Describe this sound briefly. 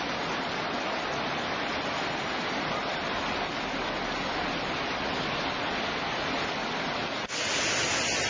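Heavy tropical summer-storm downpour.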